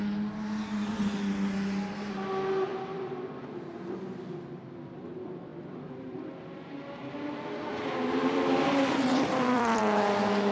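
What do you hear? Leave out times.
Mercedes-Benz CLK DTM (C209) race car's naturally aspirated 4.0-litre AMG V8 at racing speed, its revs rising and falling repeatedly through upshifts and downshifts over several shots.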